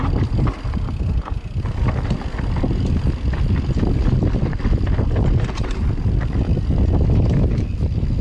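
Orbea Oiz mountain bike descending a dirt singletrack: a steady rush of wind on the microphone and tyres rolling on dirt, with many short rattles and clicks from the bike as it goes over bumps.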